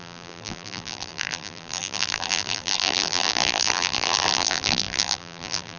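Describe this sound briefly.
A hockey card pack wrapper being torn open and crinkled by gloved hands.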